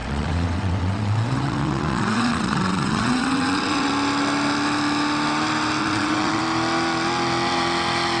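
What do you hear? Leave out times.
Light modified pulling tractor's V8 engine revving up hard from low speed and holding high, slowly climbing revs under load through a sled pull.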